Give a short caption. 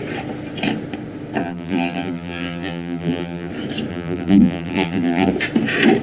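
Scrapes, clicks and knocks of a subwoofer's metal amplifier panel being handled and pushed back into its carpeted enclosure.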